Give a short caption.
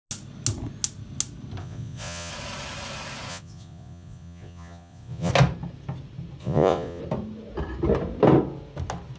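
Kitchen sounds while cooking.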